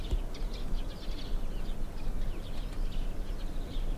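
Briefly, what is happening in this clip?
Small birds chirping and twittering in short high calls over a steady low rumble.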